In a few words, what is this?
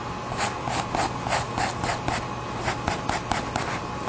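pen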